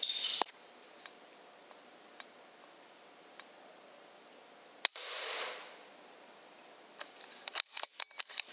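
A single shot from an FX Impact M3 .25 PCP air rifle about four and a half seconds in: a sharp crack followed by a short hiss. A quick run of clicks and knocks follows near the end, with a single click about half a second in.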